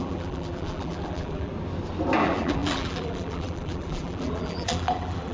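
Paneer being rubbed down a metal box grater in quick, even strokes, then a short loud scrape about two seconds in, and a knife clicking twice against a wooden chopping board near the end, over a steady kitchen hum.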